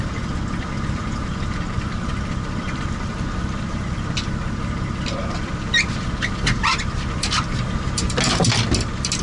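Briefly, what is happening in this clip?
Small outboard motor running steadily at slow trolling speed, a low hum.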